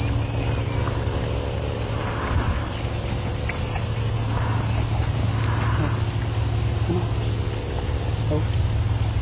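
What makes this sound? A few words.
insects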